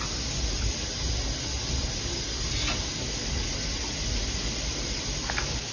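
Steady background hiss, with a few faint light ticks from hands stuffing squash blossoms with cheese on a glass plate, and a short knock near the end.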